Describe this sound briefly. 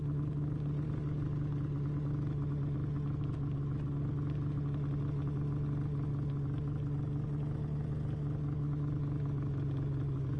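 Arctic Cat Crossfire 1000 snowmobile's two-stroke twin idling steadily through a loud GGB aftermarket exhaust can.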